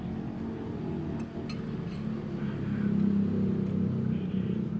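Passing road traffic: a steady engine hum that swells about three seconds in as a vehicle goes by, with a couple of light clinks of a metal spoon against a clay pot.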